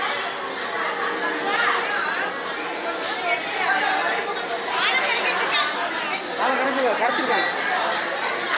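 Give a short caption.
Many guests chattering at once in a large hall, a hubbub of overlapping voices with no single clear speaker.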